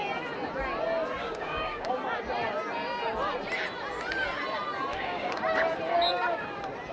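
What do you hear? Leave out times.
Many overlapping voices of spectators and players shouting and calling out during field hockey play.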